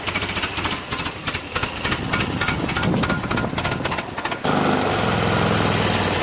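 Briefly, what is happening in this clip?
Willys Jeep's four-cylinder engine running at idle, with an even, rapid firing pulse.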